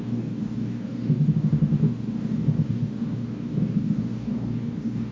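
Striped Raphael catfish (Platydoras armulatus) making a rumble, a rapid pulsing of about ten beats a second that lasts under a second, about a second in, with weaker pulsing shortly after, over a steady low hum. It is the night-time rumble this catfish makes, which the owner takes to mean mostly "get out of my way, other fish".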